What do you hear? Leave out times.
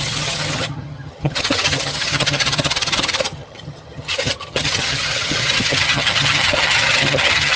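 Abrasive sanding block rubbed back and forth over the painted metal dome of a GEC 64d telephone bell, taking the paint down to bare metal.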